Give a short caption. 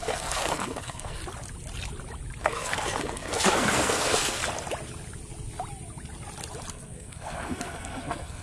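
Pond water sloshing and splashing as people wade chest-deep through it, hauling a cast net. Irregular swishes come and go.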